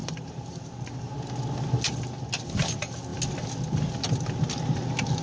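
A vehicle engine running with a steady low hum, heard from inside a pickup truck's cab, with scattered sharp rattles and clicks as the truck is towed out of mud on a chain by a tractor.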